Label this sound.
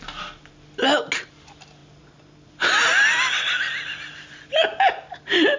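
man's voice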